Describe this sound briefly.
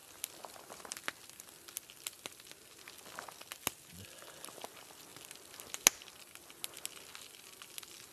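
Wood campfire crackling, with scattered sharp pops.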